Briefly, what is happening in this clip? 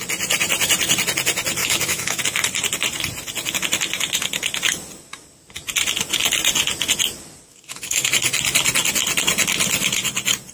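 A thin pointed tool scraping rubbery glue out of an LED bulb's heatsink housing in quick rasping strokes. The scraping comes in four bouts with brief pauses between them. The glue is being cleared so thermal paste can go in its place.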